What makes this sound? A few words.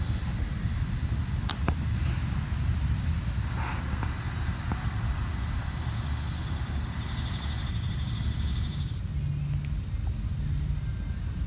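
insects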